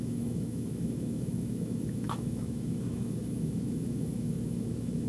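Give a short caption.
Steady low background hum.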